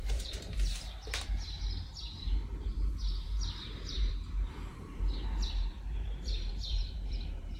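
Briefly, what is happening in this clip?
Small birds chirping in quick repeated bursts against steady rainfall, with a few sharp ticks from drops and a low rumble underneath.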